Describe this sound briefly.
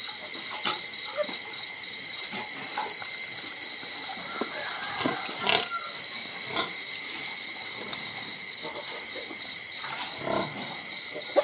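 Night insect chorus: crickets or similar insects trilling steadily on two high pitches.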